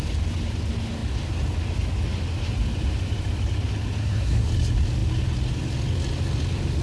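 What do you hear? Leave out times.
Challenger armoured repair and recovery vehicle's CV12 V12 diesel engine running with a steady low drone during winching.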